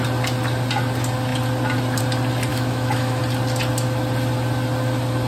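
Mussels and vegetables cooking in a hot wok, stirred with a wooden spoon that clicks and scrapes against the pan now and then. A steady low hum runs underneath.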